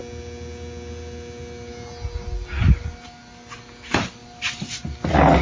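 Steady electrical hum from noisy light fixtures. From about halfway on, knocks and rustling as the phone is handled and swung around, loudest near the end.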